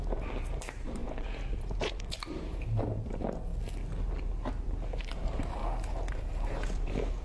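A person biting into and chewing a crumb-topped cream puff: many small, sharp crunches and crackles from the crisp crumb shell, mixed with wet chewing.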